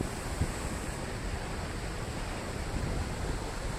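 Swollen, muddy floodwater pouring in a broad cascade over a drop, a steady rushing of water with no letup.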